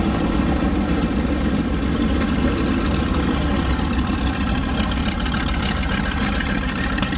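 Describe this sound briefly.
A North American B-25 Mitchell bomber's two Wright R-2600 radial engines running at low taxi power as it rolls close past, a steady, even engine drone with a deep rumble.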